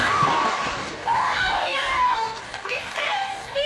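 Water from a glass splashes into a woman's face, followed by her shrieking and wailing in long, wavering cries.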